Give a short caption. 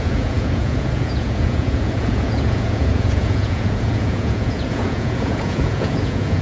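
Steady rushing of a swollen river in flood, fast brown water running past the bank.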